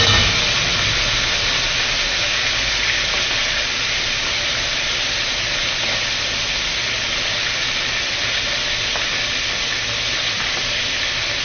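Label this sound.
frying food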